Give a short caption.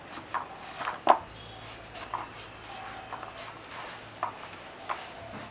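A knife working on cut bottle gourd: scattered sharp clicks and light knocks as the blade peels the skin off the pieces and taps the dried palm sheath beneath.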